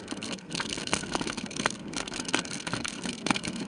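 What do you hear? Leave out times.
Mountain bike ridden over a bumpy dirt trail: continuous rattling and clattering over the rough ground, with tyre and wind noise.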